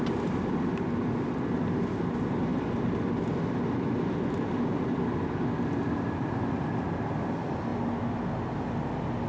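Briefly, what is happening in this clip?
Steady road noise heard inside a moving car's cabin: tyres on wet pavement and the engine running at cruising speed.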